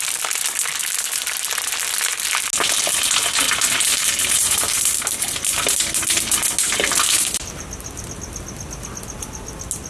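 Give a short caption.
Pale dried strips frying in hot oil in a wok.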